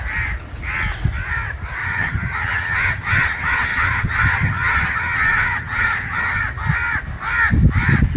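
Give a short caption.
A flock of birds calling continuously, rapid overlapping calls in a dense chorus.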